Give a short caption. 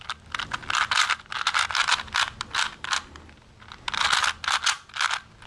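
3x3 Rubik's Cube being turned fast by hand: its plastic layers click and rattle in quick bursts, broken by brief pauses between sequences of turns.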